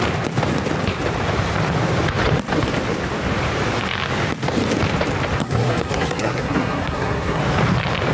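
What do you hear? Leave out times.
Aerial fireworks display: comets launching in fans and shells bursting overhead, a continuous run of rapid, irregular bangs and crackle over a deep rumble.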